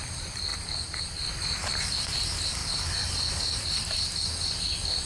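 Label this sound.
insect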